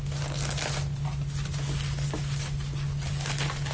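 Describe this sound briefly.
Crinkling and crackling of a thin clear plastic bag as a stack of papers is handled and pulled out of it by hand, in irregular bursts of crackles.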